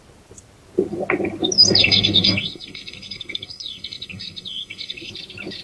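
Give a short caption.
Sardinian warbler's chittering call.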